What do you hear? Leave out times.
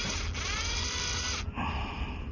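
Cordless drill/driver driving a stiff, hard-to-drive screw in short runs.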